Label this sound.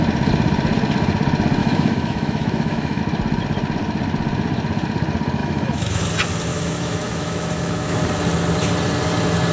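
combine harvester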